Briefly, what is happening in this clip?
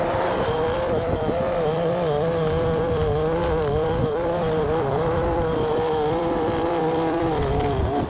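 Small gas engine of a handheld lawn edger running at high speed, its pitch wavering up and down as the blade works along a sidewalk edge.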